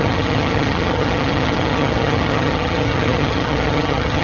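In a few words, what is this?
lawn mower engine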